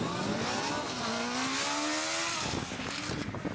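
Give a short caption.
Sport motorcycle engine being revved during a stunt run.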